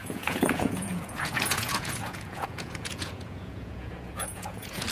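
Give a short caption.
Pit bull puppy and dogs playing rough.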